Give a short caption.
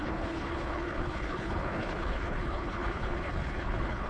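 Wind rushing over the microphone of an electric moped-style e-bike accelerating at full throttle.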